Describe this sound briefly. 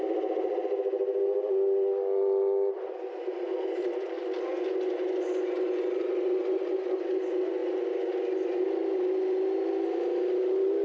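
Motorbike engine running hard at high revs.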